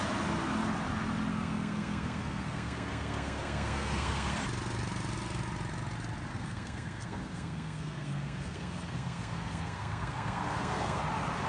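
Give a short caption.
Road traffic going by: car and motorbike engines passing one after another, each swelling and fading.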